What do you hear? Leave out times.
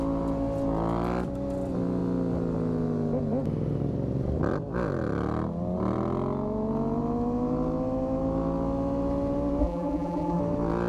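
Sport-bike engines revving up and easing off, pitch climbing through the revs and dropping back again and again.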